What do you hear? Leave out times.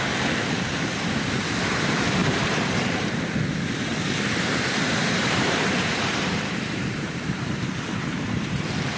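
Small sea waves breaking and washing up the sand at the water's edge.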